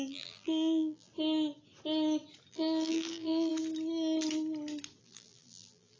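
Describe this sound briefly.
A toy train clicking and rattling as it rolls along wooden track, in three spells.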